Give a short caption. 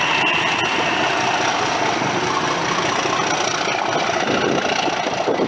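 A pair of Rail Operations Group diesel locomotives passing, their engines running and growing louder as they approach.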